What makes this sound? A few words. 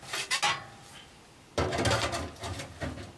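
camp gear handling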